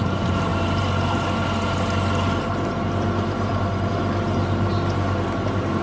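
Cable-laying barge's machinery running with a steady hum.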